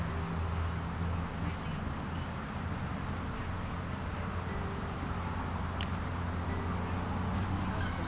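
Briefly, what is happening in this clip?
Steady low hum of outdoor background noise, with two short high bird chirps.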